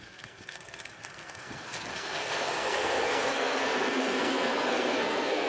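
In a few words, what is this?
train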